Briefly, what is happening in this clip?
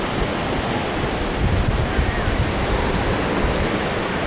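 Steady rushing of wind and surf on an open beach, with wind gusting on the microphone in low rumbles.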